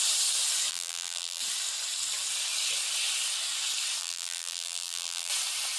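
Masala-coated fish frying in hot oil in a pan: a loud, steady sizzle that starts suddenly as the fish goes into the oil.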